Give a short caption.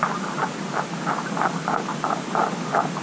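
Underwater clicking.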